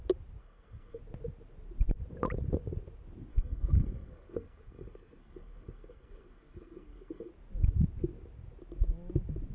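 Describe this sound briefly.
Muffled underwater rumble and gurgle as water moves against a submerged camera in its waterproof housing, with scattered sharp clicks and knocks.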